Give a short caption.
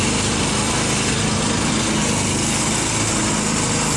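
Small engine of a karakat, a homemade off-road vehicle on huge low-pressure tyres, running steadily while it drives, heard close up from on board.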